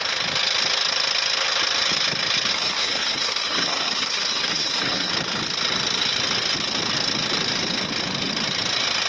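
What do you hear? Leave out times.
Piper Super Cub's piston engine and propeller running steadily on the ground after crash repairs, a test run in which it runs smoothly rather than shaking.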